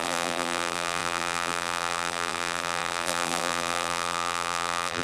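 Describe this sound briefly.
Fire-scene ambience: a steady rushing noise with a faint steady whine from fire-engine pumps and hose jets.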